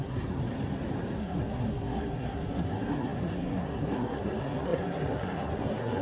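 2011 Gleaner R55 combine harvester running close by while cutting wheat: a steady drone of engine and header with a faint steady hum. It cuts off abruptly near the end.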